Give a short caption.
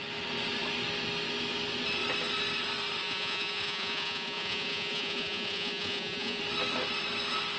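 Table band saw running steadily and cutting through a log of fibrous terap wood, the kind that dulls the blade quickly, with a couple of short knocks as the wood is pushed through.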